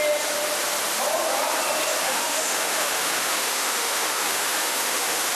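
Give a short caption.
FlowRider sheet-wave machine, a thin sheet of water pumped at speed up and over the ride surface, making a steady, loud rush like a waterfall.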